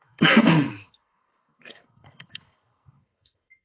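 A man's brief non-word vocal sound, lasting under a second, followed by a few faint computer-mouse clicks, heard over a video call.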